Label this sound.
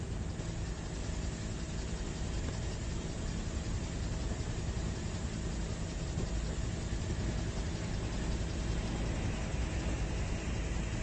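vehicle engine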